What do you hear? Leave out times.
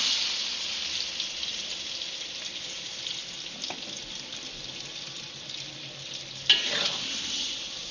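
Onion and tomato masala sizzling in hot oil in a wok, stirred with a spatula that scrapes and clicks against the pan.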